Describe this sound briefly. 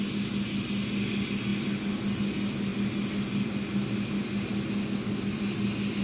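Airbrush spraying paint in hissing bursts.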